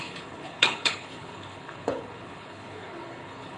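Steel spoon clinking and scraping against aluminium pots as curry gravy is spooned onto layered rice in a pressure cooker. About five short sharp clinks, the loudest near the end.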